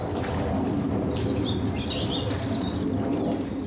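Asian small-clawed otters chirping: a run of short, high-pitched squeaky chirps over a steady low rumble, fading out at the end.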